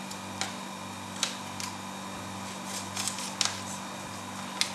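Scattered small clicks and taps from hands working at a cooking pot as frozen dumplings are added one by one, over a steady low hum.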